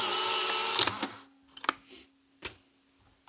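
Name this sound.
instant camera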